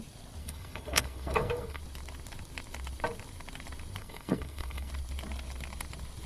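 Scattered small clicks and taps over a low steady rumble, from a walk-the-dog topwater lure being twitched and reeled back with a baitcasting rod and reel.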